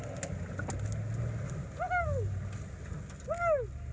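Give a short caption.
Toyota Land Cruiser 100 Series engine running low and steady as the truck crawls slowly over logging slash, with scattered light snaps.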